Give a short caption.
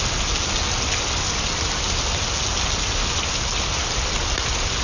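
Steady rain ambience.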